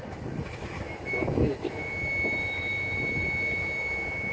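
A homemade amplifier's mic echo/reverb effect rings with a high, steady whistle at one pitch with fainter overtones above it. The whistle starts with a short blip, then holds from about two seconds in, after a few handling knocks. This is the ringing ('denging') the builder blames on the effect being too strong even when turned up only slightly, which he plans to tame with a 10k resistor on the effect's input.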